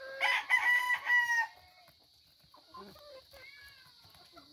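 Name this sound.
chicken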